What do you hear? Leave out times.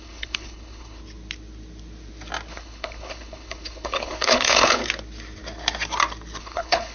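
Hands handling small plastic cosmetic containers, a lip gloss tube and an eyeliner bottle, and a squishy toy over a tray of slime: scattered clicks and rustles.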